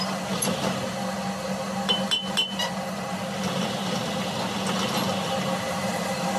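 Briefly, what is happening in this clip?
Hammer striking a Hino truck's drive shaft tube held in a lathe: several sharp metallic clinks with a short ringing tone, at irregular intervals. A steady machine hum runs underneath.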